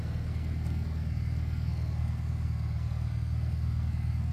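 Honda Civic's swapped H2B four-cylinder (H23A block with B16 head) idling steadily, getting a little louder toward the end.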